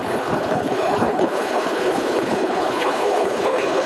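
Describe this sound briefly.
Diesel freight train approaching.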